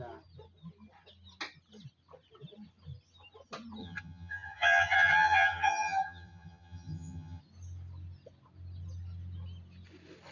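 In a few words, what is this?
rooster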